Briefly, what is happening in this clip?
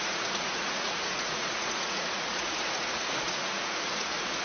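Heavy rain falling steadily, an even hiss of countless drops on surfaces.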